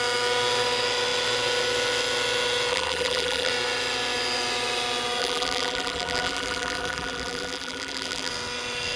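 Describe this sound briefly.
An Align T-Rex 600 model helicopter's O.S. 55 nitro engine and rotors running in forward flight, a high, buzzing whine held at a steady pitch.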